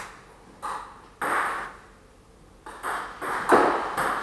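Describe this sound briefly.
Table tennis rally: the ball clicking off the paddles and bouncing on the table in quick succession.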